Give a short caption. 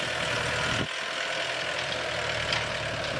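Compact farm tractor's engine running under load while it drags a disc plow through dry rice stubble, with a steady engine drone and a few short clunks. The engine note shifts a few times.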